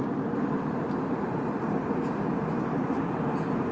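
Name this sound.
airplane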